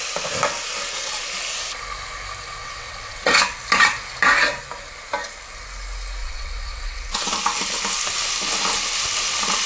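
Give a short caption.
A metal ladle scrapes and knocks against a metal pot while pork stir-fries, in a few quick runs of strokes.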